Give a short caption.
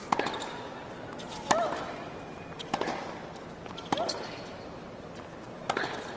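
Tennis ball struck back and forth in a long baseline rally on a hard court.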